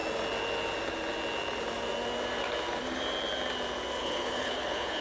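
Vorwerk electric carpet brush for working in dry-cleaning powder, its motor and rotating brushes running with a steady high whine while it is pushed over carpet.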